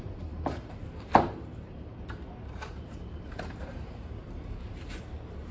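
WPC wall panel clips being pushed and snapped into place by hand: a few sharp clicks and knocks, the loudest a little under one and a half seconds in, then lighter scattered clicks.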